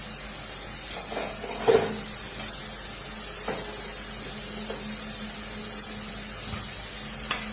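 Thick dry-fish and bamboo-shoot curry cooking down in a wok on the stove: a steady low sizzle broken by irregular sputtering pops, the loudest about one and a half seconds in. The gravy is being reduced until nearly dry.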